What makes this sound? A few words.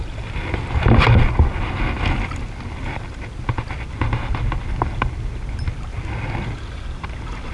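wind and handling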